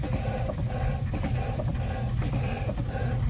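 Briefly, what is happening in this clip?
Pre-1875 Woodbury, Booth & Co. horizontal steam engine running, with a regular beat and the hiss of escaping steam, over a steady low rumble.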